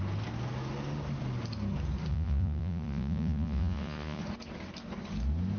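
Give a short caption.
A 1976 Jeep CJ5's AMC 258 inline-six engine revving up and down under load on a steep off-road climb, its pitch rising and falling several times.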